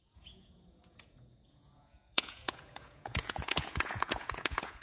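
A small group of people clapping by hand: a single sharp clap about two and a half seconds in, then many quick, irregular claps for about two seconds.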